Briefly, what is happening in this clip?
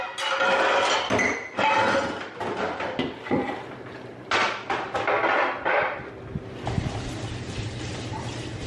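A measuring cup scooping and scraping a noodle mixture out of a large stainless-steel mixing bowl, with clattering knocks as portions are tipped into aluminium foil pans.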